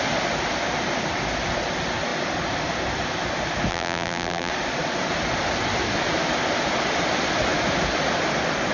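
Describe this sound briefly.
Heavy rain pouring steadily over a city, a dense, even hiss that swells and eases gently.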